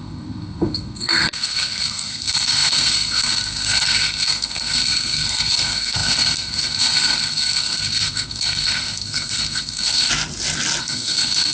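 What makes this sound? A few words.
plastic glove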